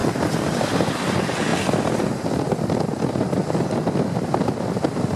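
Steady rushing noise of wind buffeting the microphone, with no clear tone or rhythm.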